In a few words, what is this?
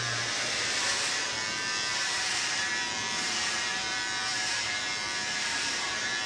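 electric trimmer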